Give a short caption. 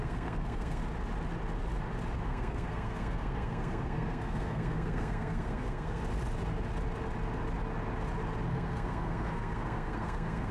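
1965 Porsche 356C's air-cooled 1600 SC flat-four running steadily at freeway cruising speed, heard from inside the cabin together with tyre and wind noise.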